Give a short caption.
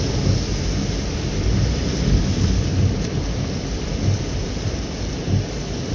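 Steady rumble and hiss inside a moving car's cabin on a rainy day: tyres on a wet road and rain on the car.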